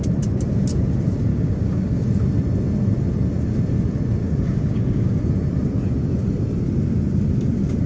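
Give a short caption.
Steady engine and airflow noise inside the cabin of a Boeing 787-9 airliner in flight.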